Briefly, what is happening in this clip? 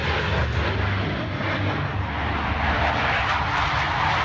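Loud jet engine noise from fighter jets flying low past.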